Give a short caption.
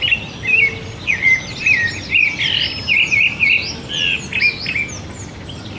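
Morning chorus of many wild birds calling and singing at once, mostly quick series of short high chirps.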